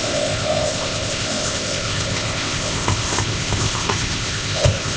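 Meat sizzling in a frying pan on the stove, a steady hiss over a low hum, with a few light clicks, the sharpest a little before the end.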